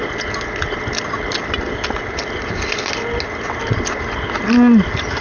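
Close-up eating sounds: scattered small clicks and smacks of two people chewing and of fingers mashing soft boiled rice on steel plates. A brief hum from one of the eaters near the end.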